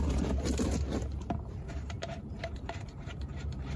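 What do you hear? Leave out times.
A plastic transformer box and its mounting hardware handled by hand at an antenna bracket: scattered light clicks and taps.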